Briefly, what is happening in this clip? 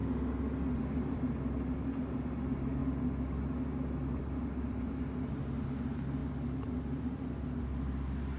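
JCB backhoe loader's diesel engine running under load as the machine drives and grades a rough dirt road.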